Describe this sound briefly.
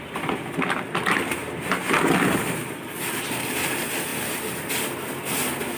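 Thin plastic produce bag crinkling and rustling as hands untie and open it.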